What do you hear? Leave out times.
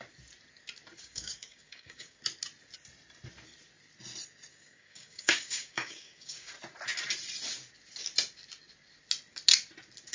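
Handling noise: irregular clicks, scrapes and rustles as a thin metal plate is worked against a glass jar of water and bare wire is twisted and wrapped onto a thin metal sheet.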